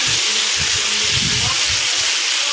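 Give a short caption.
Marinated chicken pieces sizzling on a ridged electric grill pan: a steady, even hiss of the juices and sauce frying.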